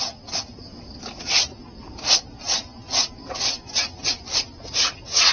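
Short stiff broom scrubbing a wet concrete pig-pen floor in quick repeated scratchy strokes, about two a second, with a brief pause about half a second in.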